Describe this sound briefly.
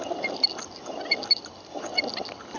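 Hand-turned stone quern grinding finger millet (ragi).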